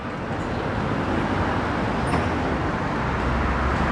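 Road traffic noise on a city street: a steady rush of passing vehicles that grows gradually louder.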